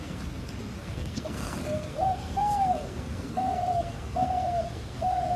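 A bird calling: a series of about five short, hooting notes, roughly evenly spaced, some bending down in pitch at the end, over a quiet background.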